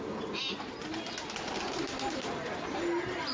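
A flock of domestic pigeons cooing while they feed, with many quick sharp ticks through the middle as they peck at grain.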